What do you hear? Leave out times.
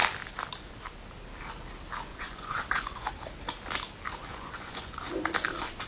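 Close-up biting and chewing of a crisp pan-fried cake, with irregular crunches and crackles of the crust.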